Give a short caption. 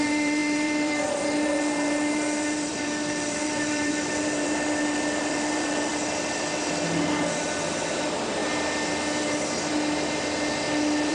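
CNC stone router's spindle running steadily while its bit engraves a marble slab under a water-coolant spray: a steady hum with a continuous hiss of cutting.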